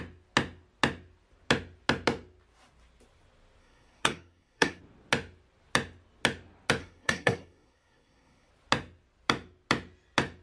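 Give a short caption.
Carving chisel paring cedar by hand with a scraping sound.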